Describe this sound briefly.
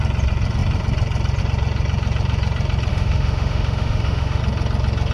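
Old International tractor's diesel engine idling steadily.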